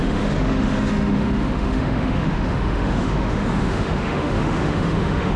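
Steady city street traffic: motor vehicles running along the road, with a low engine hum in the first couple of seconds.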